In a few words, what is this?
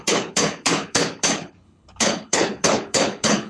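hammer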